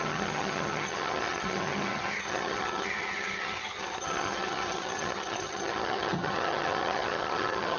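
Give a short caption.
Machine spindle driving a 3/8-inch drill bit into a steel block.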